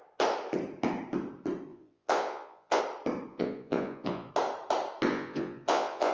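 Dance stamps of boots on a tiled floor with hand claps (zapateado and palmas), a rhythmic run of sharp strikes at about three half a second in short groups, each ringing briefly in the room.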